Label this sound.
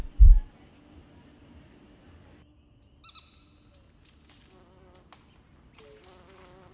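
insect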